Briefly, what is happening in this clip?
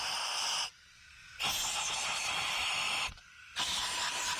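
Compressed air from an air duster hissing through a thin nozzle into the spark plug wells of an engine, blowing out sand. It comes in four long blasts with short pauses between them.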